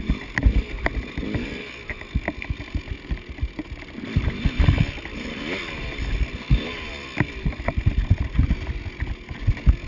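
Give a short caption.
KTM 200 XC two-stroke dirt bike engine revving up and down over rough trail, the pitch rising and falling with the throttle. Frequent loud low thumps run through it.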